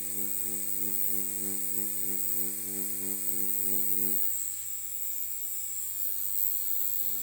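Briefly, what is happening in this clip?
Rotary tattoo pen machine running with a steady, pulsing hum as its needle works shading into silicone practice skin.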